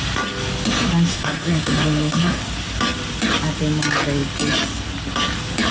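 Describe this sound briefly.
Metal ladle stirring diced carrots, potatoes, bell pepper and green peas sautéing in oil in a steel wok: a steady sizzle of frying with frequent clinks and scrapes of metal on metal.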